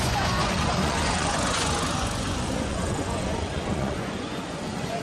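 Low engine rumble of a red London bus running close alongside, fading about three and a half seconds in, under the chatter of a crowd on the pavement. A single sharp click about one and a half seconds in.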